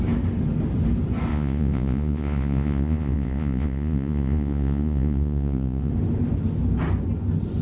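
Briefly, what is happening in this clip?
Inside a PKP EN71 electric multiple unit: steady low running rumble as the train rolls slowly along the platform, drawing to a stop.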